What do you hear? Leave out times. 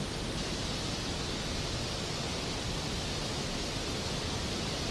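Steady rushing hiss of river water over rapids, even and unbroken.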